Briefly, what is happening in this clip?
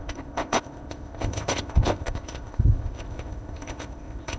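Metal hand tools and hardware clinking and clattering as they are handled: a string of irregular sharp clinks.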